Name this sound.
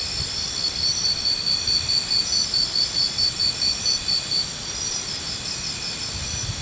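insects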